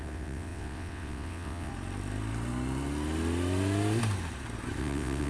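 Yamaha R6 motorcycle's inline-four engine pulling away, its revs rising steadily for a couple of seconds. About four seconds in the pitch drops suddenly at an upshift, then it runs on at a steadier note.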